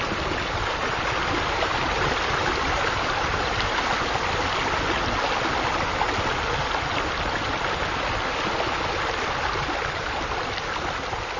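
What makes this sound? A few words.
water fountain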